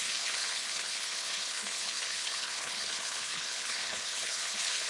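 Sausage and sliced nopales (cactus paddles) frying in a pan on medium heat: a steady, dense sizzle with spattering.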